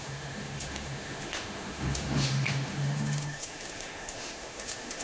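A few sharp crackles, about a second apart, from the fire under a spit-roasting whole pig, over a faint low hum that stops about two-thirds of the way through.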